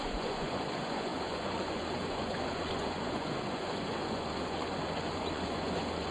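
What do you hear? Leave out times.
Steady rush of a stream running over its bed.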